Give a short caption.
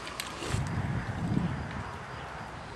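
Rustling and wind noise from troops moving through grass and brush, with faint indistinct voices. A low steady hum comes and goes several times.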